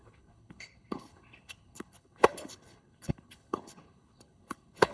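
Tennis groundstroke rally on a hard court: a ball struck by rackets with sharp pocks and bouncing on the court, with sneakers shuffling. The two loudest hits come about 2.5 s and 5 s in, each with a brief ring of the strings, and quieter hits from the far end fall between them.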